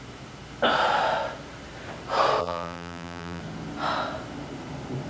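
A woman breathing hard from exertion: three heavy, gasping breaths about a second and a half apart, the first the loudest.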